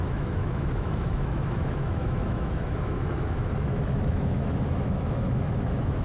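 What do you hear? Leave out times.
1978 Mack CF611 fire truck cruising at steady speed, heard inside the cab: its ENDT673 Thermodyne turbo-diesel runs under a heavy, even rumble of engine and road noise.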